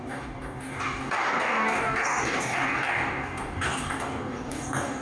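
Table tennis rally: the hollow plastic ball clicks off paddles and the table in quick back-and-forth strokes, with one sharp, loud hit near the end.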